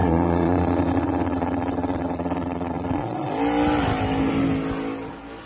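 Twin-turbo Chevrolet Silverado 1500 4x4 engine revving up. The pitch climbs sharply at the start and holds, dips and climbs again about three seconds in, then the sound fades away near the end.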